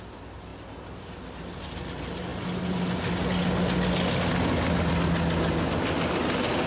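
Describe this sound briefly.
KTMB Class 29 diesel-electric locomotive approaching with its engine running, growing gradually louder.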